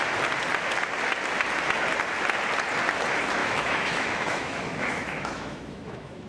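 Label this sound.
applause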